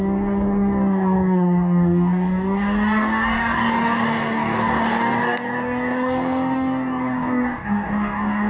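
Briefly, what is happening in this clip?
Holden VT Commodore engine held at high revs through a burnout.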